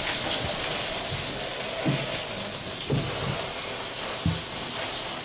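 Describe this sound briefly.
Kitchen tap running water into the sink, a steady hiss that starts suddenly and slowly eases, with a few soft knocks of cookware and utensils on the counter.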